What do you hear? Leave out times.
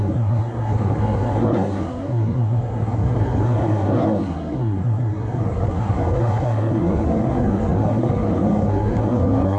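Suzuki RM-Z250's 249 cc single-cylinder four-stroke engine running on a chassis dyno: ticking over with a few quick throttle blips.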